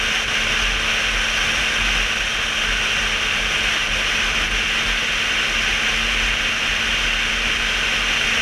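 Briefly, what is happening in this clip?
Sport motorcycle riding at a steady cruising speed: the engine runs at an even pitch under a constant rush of wind noise on the microphone.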